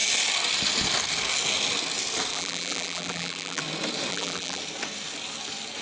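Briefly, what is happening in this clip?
OO gauge model tank locomotive running on its track.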